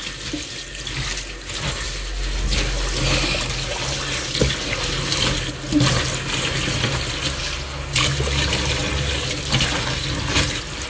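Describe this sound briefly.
Kitchen tap running into a stainless steel sink while hands swish, splash and squeeze wet wild garlic shoots in the water, with small clicks and knocks of handling. A low hum comes and goes underneath.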